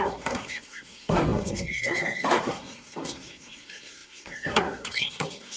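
Thin homemade aluminium-sheet bird cage tray being pushed into its slot under the cage, scraping in several harsh bursts with high squeals. The tray is jamming a little because its homemade fit is too tight.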